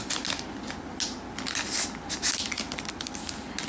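Hands handling trading cards and their plastic packaging or sleeves: irregular small clicks and rustles.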